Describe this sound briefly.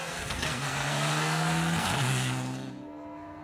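Rally cars driven hard on a stage, engines revving high, their pitch climbing and falling again and again with gear changes and lifts off the throttle.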